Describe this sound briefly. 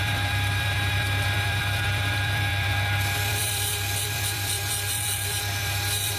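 Electric motor spinning a wire wheel brush with a steady hum.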